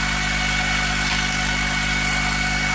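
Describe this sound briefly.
Steady hum and faint whine of an idling diode laser engraver's fans.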